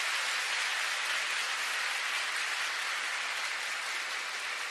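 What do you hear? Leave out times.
Large audience applauding.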